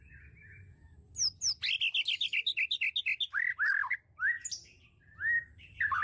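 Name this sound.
white-rumped shama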